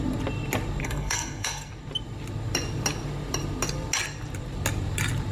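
A metal fork stirring diced tofu and beaten egg in a glass bowl, clinking irregularly against the glass with a brief high ring after each strike.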